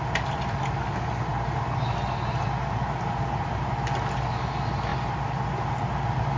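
Steady hum and hiss of a pan of vegetables and broth simmering on the cooktop, with a few light taps as chunks of eggplant are dropped into the pan.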